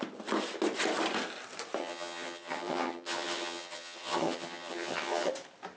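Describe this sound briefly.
Cardboard box flaps and pink bubble wrap being handled as a wrapped replacement part is lifted out.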